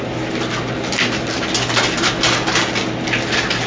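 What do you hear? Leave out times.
Scattered light clicks and taps of trading cards and small plastic card holders being handled on a tabletop, over a steady low hum.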